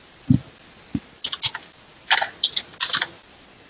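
Computer keyboard typing: a few short, irregular runs of key clicks, the first a duller low thump.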